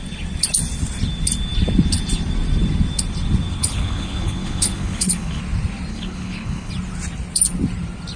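Outdoor field ambience: short, very high-pitched chirps repeating irregularly about once or twice a second, with a faint steady high whine, over a low uneven rumble.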